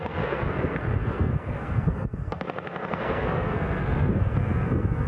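Continuous small-arms and machine-gun fire, with a rapid burst of automatic fire about halfway through.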